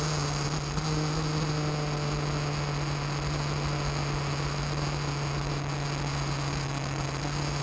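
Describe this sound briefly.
Rotax Max 125cc two-stroke kart engine running hard, recorded onboard.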